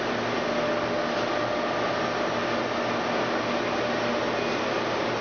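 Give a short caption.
Steady, loud drone of running industrial machinery, a rushing noise with a low electric hum and a few held tones that do not change.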